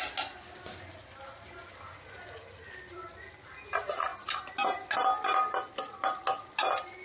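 A steel spoon scraping and tapping against a small stainless-steel bowl, knocking whipped milk-skin cream out into a pan of curry. A few clinks come at the start, then a quick, uneven run of ringing clinks from about three and a half seconds in.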